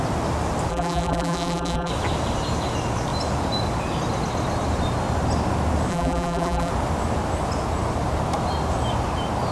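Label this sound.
ambient noise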